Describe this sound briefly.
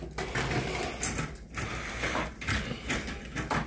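Vertical window blind slats being pushed aside, clicking and rustling against each other in irregular light knocks.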